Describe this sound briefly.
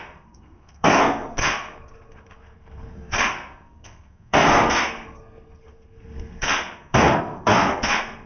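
AR-style semi-automatic carbine fired at an indoor range: about fourteen sharp shots at uneven spacing, some in quick pairs, each echoing off the range walls.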